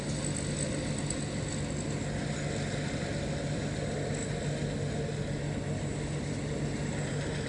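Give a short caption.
Rice combine harvester's engine running steadily, a constant low drone that holds the same pitch throughout.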